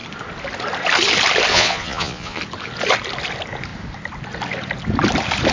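Hooked redfish thrashing and splashing at the water's surface beside a kayak, in several bursts of splashing while the fish fights the line.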